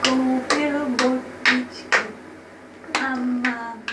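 A voice repeating a short 'pa' syllable, each starting with a sharp pop: five in quick succession, then two more about a second later.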